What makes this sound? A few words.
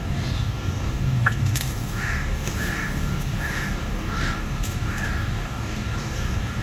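crow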